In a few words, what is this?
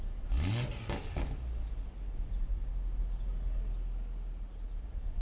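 car engine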